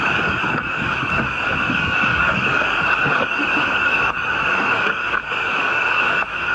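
Wind on the microphone and water moving against a small inflatable boat, over a steady drone, with a few light knocks a little past the middle and near the end.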